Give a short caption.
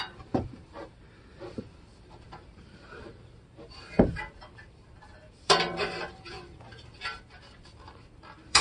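Metal exhaust parts being handled: a slip-on muffler and its clamp worked onto a motorcycle's exhaust pipe, with irregular clinks, knocks and rubbing.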